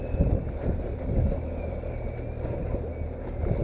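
Outboard boat motor running steadily, with wind buffeting the microphone.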